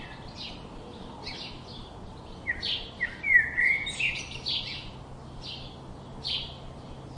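Small birds chirping in quick, irregular short notes, a few of them brief sliding calls.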